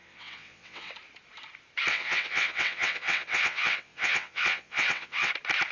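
Airsoft guns firing in short rapid bursts of clicks, about half a dozen bursts back to back starting about two seconds in.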